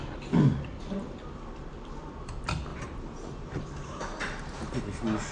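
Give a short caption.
Metal spoons and chopsticks clinking and scraping against earthenware pots and small dishes during a meal, in scattered light clicks.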